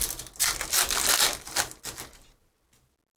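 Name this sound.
card pack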